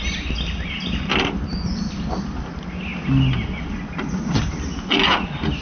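Birds chirping in the background, with a few short clicks and rustles as lead air-rifle slugs and a cloth towel are handled. The loudest click comes a little past halfway.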